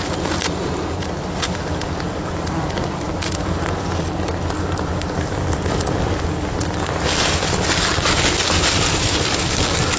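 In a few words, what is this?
fire steel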